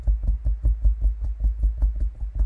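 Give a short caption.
Fingertips of both hands tapping rapidly on the collarbone points in EFT tapping.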